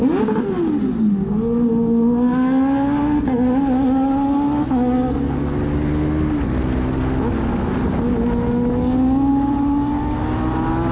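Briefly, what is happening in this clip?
Kawasaki Ninja H2's supercharged inline-four engine running under way, its revs climbing and dropping several times as the rider accelerates and shifts gears.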